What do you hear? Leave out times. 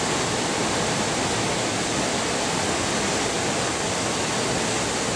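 Loud, steady rushing of a flood-swollen river in white-water spate.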